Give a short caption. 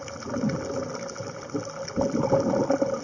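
Underwater sound on a night scuba dive.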